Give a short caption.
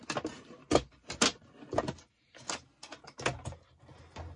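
Craft tools being handled and set down on a hard tabletop.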